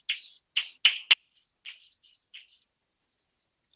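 Chalk writing on a blackboard: a run of short scratchy strokes with a couple of sharp taps about a second in, then fainter light scratching in the second half.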